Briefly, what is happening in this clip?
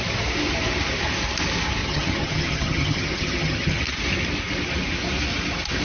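Steady soft rush of running brook water, with three brief faint clicks spread through it.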